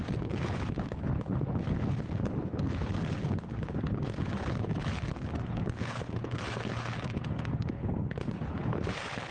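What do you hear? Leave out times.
Fireworks display: aerial shells and rockets bursting in a rapid, unbroken barrage of bangs and crackling, with several spells of denser crackle and hiss.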